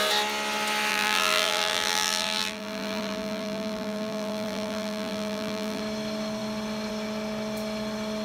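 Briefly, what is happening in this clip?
Thickness planer running with a steady hum, taking two passes of a rosewood handle blank.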